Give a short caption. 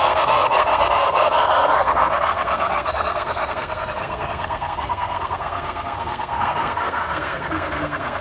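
HO-scale model steam locomotive running with a fast, breathy steam chuff from its onboard sound system.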